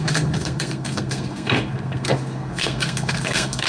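Tarot cards being handled and shuffled by a hand with long fingernails: a run of irregular light clicks and snaps, with a few louder ones in the second half. A steady low hum sits under it.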